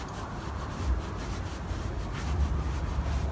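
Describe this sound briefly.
Hands rubbing and pressing a strip of leather down onto a board coated with contact adhesive: a faint, steady rubbing and scuffing.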